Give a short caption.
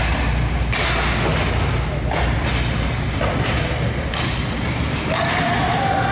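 Irregular thuds echoing in a large hall, six or seven over the stretch.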